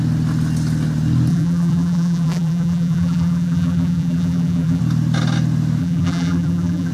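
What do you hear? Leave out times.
Jeep Wrangler engine running steadily at low revs as the vehicle crawls up a rocky track, with scattered short knocks and crackles from tyres and chassis on the rock.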